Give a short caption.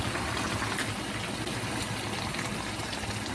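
Sweet-and-sour escabeche sauce simmering in a frying pan, a steady soft bubbling.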